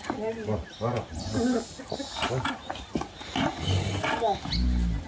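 Low, indistinct voices and a few sharp knocks, then a short, deep moo from a cow near the end.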